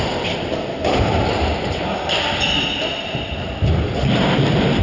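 Players' feet thudding on a sports-hall court during a doubles badminton rally, with heavier thuds about four seconds in. Voices carry around the large hall.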